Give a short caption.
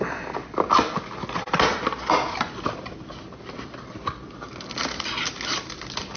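Hands opening a Chronicles football card hanger box.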